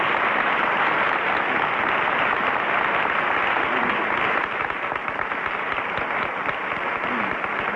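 Studio audience applauding, a dense patter of many hands clapping that eases slightly about halfway through.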